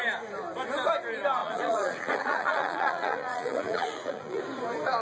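Overlapping chatter of a group of teenage boys, several voices talking and calling out over each other at once.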